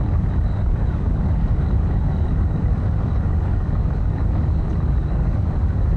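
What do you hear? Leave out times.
Steady low rumble of night-time city and riverside ambience, even throughout, with a faint thin high tone held above it.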